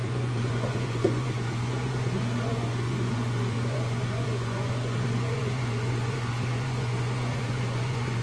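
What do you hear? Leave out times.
A steady low hum of background noise.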